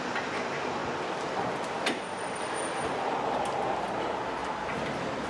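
Steady workshop background noise, with one sharp metallic click about two seconds in and a few fainter clicks as a rear brake caliper bracket and its bolts are worked into place.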